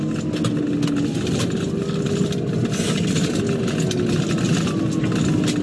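Police patrol vehicle's engine and road noise inside the cabin, driving at speed. The engine note slides down a little around the middle and rises again near the end as it accelerates.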